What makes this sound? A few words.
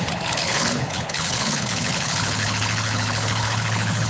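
truck engine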